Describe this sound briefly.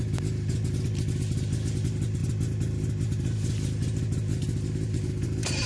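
Two-stroke snowmobile engine running at a steady idle.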